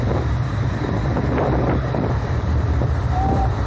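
Tour speedboat's engines running steadily at speed, a constant low hum, with wind buffeting the microphone on the open deck.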